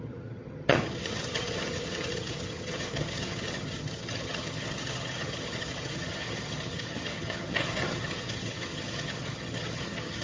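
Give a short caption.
Stick (arc) welding on a steel beam and post. After a few sharp clicks.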